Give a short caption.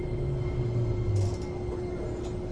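Keio 8000 series electric train, heard from inside the car, slowing to a stop at a station.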